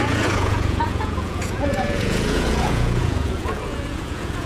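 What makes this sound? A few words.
motorcycle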